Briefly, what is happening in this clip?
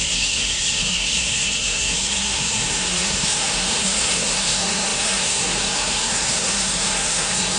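Bandsaw mill's engine running steadily under load as the band blade cuts lengthwise through a willow log.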